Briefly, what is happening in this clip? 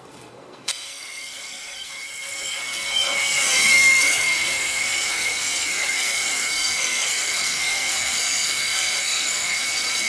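Benchtop band saw running with a steady whine, its blade cutting through a thick beech block in three louder spells with short pauses between.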